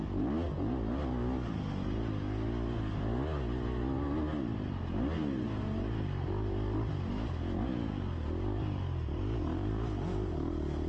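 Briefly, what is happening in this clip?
Off-road racing dirt bike engine heard on board, revving up and down continuously as the rider works the throttle and gears through a trail section.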